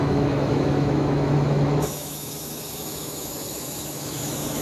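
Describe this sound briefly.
A locomotive coupled to the train runs steadily close by.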